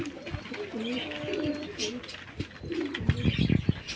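Domestic Van pigeons cooing, several rolling coos following one another, with a short louder burst of noise about three seconds in.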